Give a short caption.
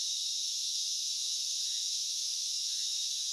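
Steady, unbroken high-pitched insect chorus.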